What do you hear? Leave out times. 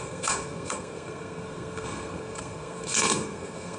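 Sharp plastic clicks and clacks of a netbook's case and battery pack being handled.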